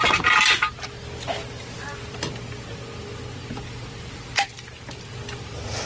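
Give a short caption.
Metal hand tools clinking while a harness wire is cut and worked with wire cutters.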